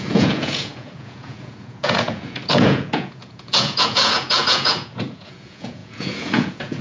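Cordless drill/driver driving wood screws into a plywood baseboard in several short bursts of the motor.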